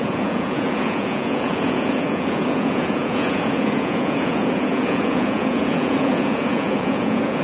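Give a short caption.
Steady running noise inside a moving 81-718/719 metro car.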